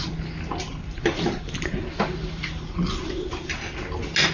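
Cutlery clicking and scraping on plates as people eat: scattered light clicks, with one sharp, louder clink near the end.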